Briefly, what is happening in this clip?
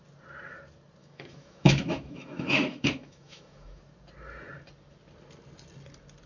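Hands handling stiff sinamay fabric on a cutting mat: soft rustling.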